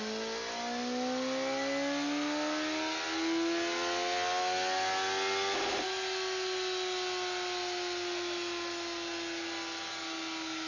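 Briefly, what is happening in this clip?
Honda Fireblade's inline-four engine on a rolling-road dyno.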